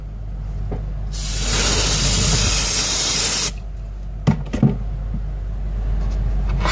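Aerosol cold spray hissing in one burst of about two seconds, chilling the surface it is sprayed on. Two sharp knocks follow about a second after it stops.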